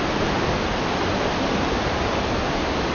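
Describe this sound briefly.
Steady rushing of water from Big Spring's outflow.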